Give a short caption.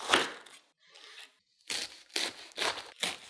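Crisp fresh cabbage leaves being snapped and peeled off the head in several bouts of cracking and tearing.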